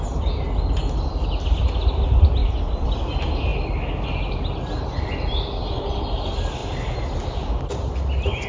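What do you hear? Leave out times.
Woodland ambience: small birds chirping and calling on and off over a steady low background hum.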